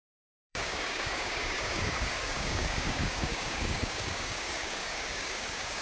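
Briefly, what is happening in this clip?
Water from Choshi waterfall rushing and splashing over rocks in its stream, a steady hiss of flowing water.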